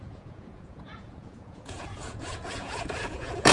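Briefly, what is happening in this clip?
A few light wooden knocks.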